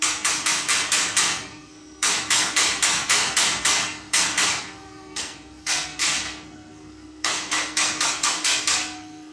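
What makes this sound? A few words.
hammer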